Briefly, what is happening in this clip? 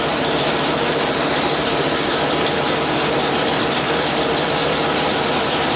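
Race engine of an IMCA dirt modified running on its first fire after a build, holding a steady fast idle.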